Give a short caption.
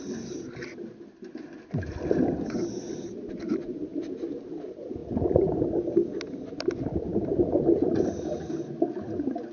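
Scuba regulator breathing heard underwater: a short hiss on each inhale.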